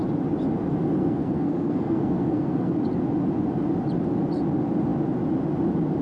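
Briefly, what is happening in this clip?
Boeing 737-800 cabin noise in flight: a steady, even drone of engines and airflow heard from a window seat over the wing.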